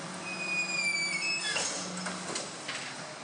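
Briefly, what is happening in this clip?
Rear-loader garbage truck's engine and hydraulic bin lifter running with a steady hum while a wheelie bin is lifted and tipped into the hopper, with scattered clanks and knocks and a few brief high squeals. Later the engine note rises as the truck pulls away.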